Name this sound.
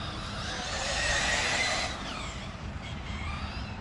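RC car engine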